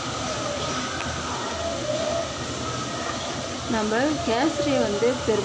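A steady rushing noise with a faint hum, even and unchanging. About three and a half seconds in, a woman's voice starts speaking.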